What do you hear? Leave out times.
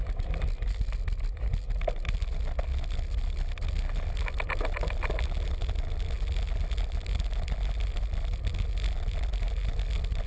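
Wind buffeting the microphone of a bicycle-mounted camera while riding, a steady heavy low rumble mixed with tyre and road noise, with a few brief rattles.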